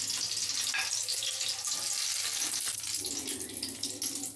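Hot oil sizzling steadily in a frying pan after frying egg-coated eggplant slices (begun vaji), with a sharp click about a second in. The hiss thins toward the end.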